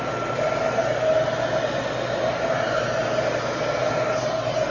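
Handheld hair dryer running steadily while blow drying hair: a rushing airflow with a steady whine, which cuts off suddenly near the end.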